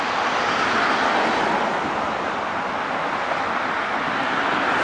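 Steady road traffic noise from cars and trucks moving on a highway interchange, a continuous hiss of tyres and engines with no single vehicle standing out, growing slightly louder near the end.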